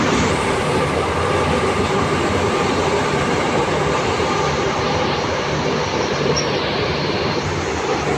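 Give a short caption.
Transperth A-series electric multiple unit heard from inside the passenger car while running.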